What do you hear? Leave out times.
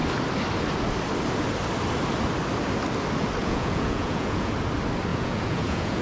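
Whitewater rushing loudly and steadily around a kayak running a rocky river rapid.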